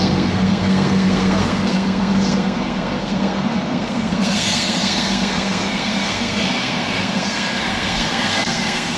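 Steady background noise with a low hum that fades about two and a half seconds in, more hiss from about four and a half seconds in, and a few faint ticks.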